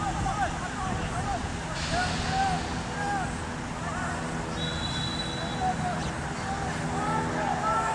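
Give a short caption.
Distant voices of players calling out across a field, over a steady low hum of road traffic with an engine droning.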